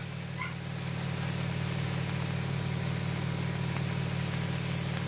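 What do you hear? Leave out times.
A steady low mechanical hum runs under a light hiss of frying.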